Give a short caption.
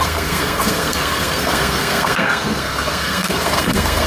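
Kitchen knife cutting a squid tube into rings on a wooden chopping board: a handful of sharp, separate knocks as the blade meets the board, over a steady low hum and hiss.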